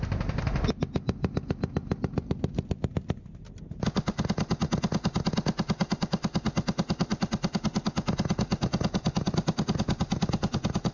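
Belt-fed machine gun on a vehicle mount firing long sustained automatic bursts at about ten rounds a second, louder and sharper from about three and a half seconds in.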